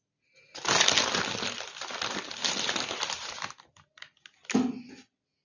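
Crinkling and rustling as flour is spooned into a steel tray, then a few light clicks and a short knock near the end.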